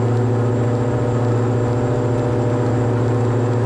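Steady drone of a Diamond DA42's twin engines and propellers at takeoff power in the initial climb, heard inside the cockpit: an even hum of one fixed pitch with its overtones over a low rush of noise.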